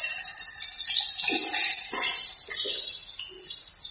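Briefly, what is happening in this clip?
Cubed potatoes sizzling in hot oil in a kadhai.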